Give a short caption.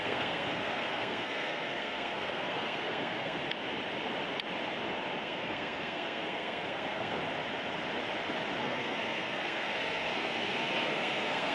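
Sea surf breaking in a steady, continuous rush of whitewater.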